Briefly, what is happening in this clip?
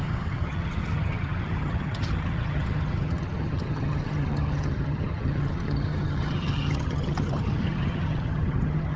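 Wind buffeting a body-worn microphone.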